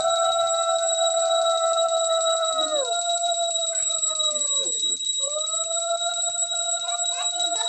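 Small puja hand bell rung continuously through the aarti, a steady high ring. Under it, long held tones of several seconds each, two overlapping at first, each sliding down in pitch as it ends, with a short break about halfway through.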